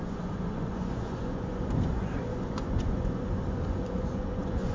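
Automatic Toyota Yaris rolling slowly, heard from inside the cabin: a steady low engine and road rumble, with a faint steady whine from about one and a half seconds in and a few light knocks around two and three seconds in.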